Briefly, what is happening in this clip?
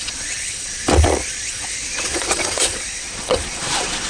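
Camping gear being handled and unloaded from a car's cargo area: scattered knocks and thumps.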